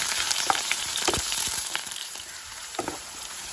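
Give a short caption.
Sliced onion and garlic sizzling in hot oil in a pan, stirred with a spatula that scrapes and knocks against the pan now and then.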